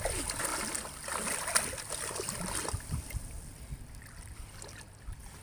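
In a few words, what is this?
water splashing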